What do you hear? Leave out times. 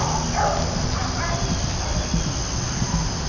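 Crickets trilling steadily and high over a low rumble.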